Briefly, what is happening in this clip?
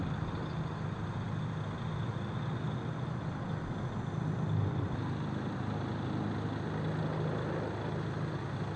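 Mercedes-Benz Citaro city bus driving slowly. Its engine gives a steady low hum throughout.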